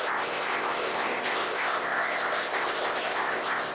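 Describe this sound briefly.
Congregation applauding: many hands clapping at once, steady throughout.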